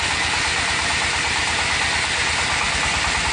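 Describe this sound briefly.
Single-cylinder diesel engine running steadily with a rapid even chugging, driving a portable band sawmill.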